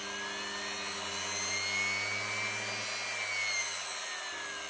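Vacuum cleaner motor running on an SCR speed controller, with a rushing-air hiss. Its whine rises in pitch to a peak about two seconds in, then falls back as the speed knob is turned up and then down again.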